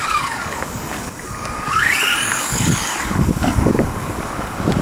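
Small electric RC stunt car's motor whining, rising and falling in pitch as it speeds up and slows, with a run of knocks about three to four seconds in as the car bumps over the ramp.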